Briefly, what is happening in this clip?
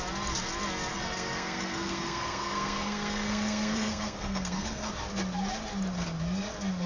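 Peugeot 106 rally car's engine at high revs, heard from inside the cabin over loud road and tyre noise. The engine note drops and climbs back several times.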